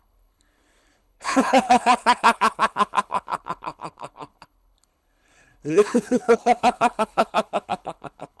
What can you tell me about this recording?
Sound effects > Objects / House appliances
VOXLaff-Blue Snowball Microphone, CU Laughter Nicholas Judy TDC
Blue-brand, Blue-Snowball, laugh, laughter, male